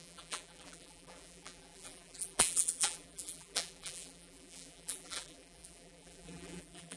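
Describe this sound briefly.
A foil-backed plastic blister pack crinkling and crackling as it is handled and bent. It gives scattered sharp clicks.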